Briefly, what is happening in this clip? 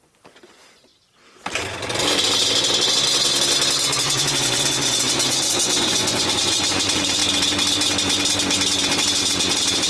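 Yamaha Banshee's parallel-twin two-stroke engine being kick-started.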